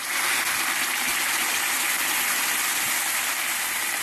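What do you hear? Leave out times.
Tomato sauce with cherry tomatoes sizzling hard in a hot frying pan.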